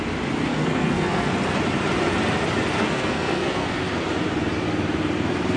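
Road traffic close by: a steady motor-vehicle engine rumble under a wash of road noise, a little louder from about half a second in.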